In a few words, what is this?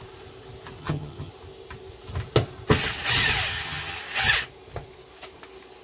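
cordless drill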